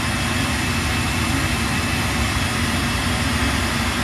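3D printer running mid-print: a steady whirring hum of its cooling fans and motors as the print head lays down a part.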